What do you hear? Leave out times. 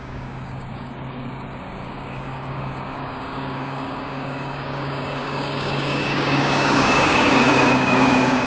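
Road traffic.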